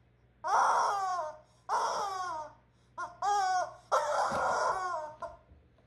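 Yellow rubber screaming-chicken toy squeezed over and over, giving about six loud squawks that fall in pitch, some short and some drawn out for over a second.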